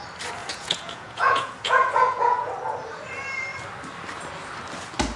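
Domestic cat meowing, a few short calls about one and a half to two and a half seconds in, with a fainter high call after them and a short knock near the end.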